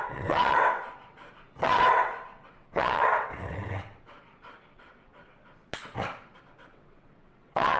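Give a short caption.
Yellow Labrador retriever barking loudly and repeatedly, in runs of several barks separated by pauses.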